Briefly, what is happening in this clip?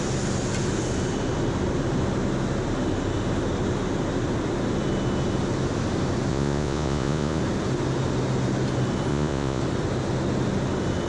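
Overhead crane working in a large industrial hall.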